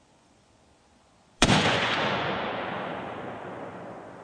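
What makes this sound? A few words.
rifle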